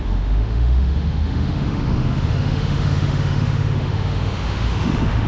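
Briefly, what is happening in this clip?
Road traffic on a town street.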